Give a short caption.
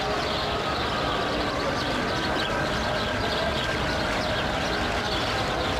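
Outdoor ambience of many small birds chirping and twittering without a break, over a steady low background rumble.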